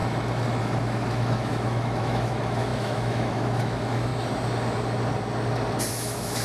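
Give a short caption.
An old Amana air-conditioning condensing unit starting up and running.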